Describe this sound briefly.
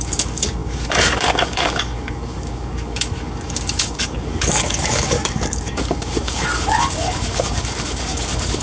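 Aluminium foil on a baking sheet crinkling, and a plastic tub being knocked, as flour-coated zucchini sticks are tapped off and laid down one at a time. The sound comes as irregular sharp taps and short rustles.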